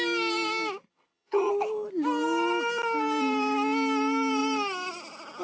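A baby crying in long, drawn-out wails, breaking off briefly for breath about a second in, then wailing again with the pitch stepping down in later cries.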